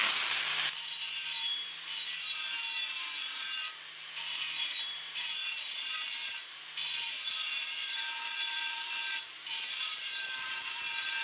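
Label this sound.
angle grinder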